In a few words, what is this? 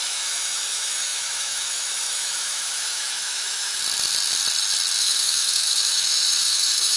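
angle grinder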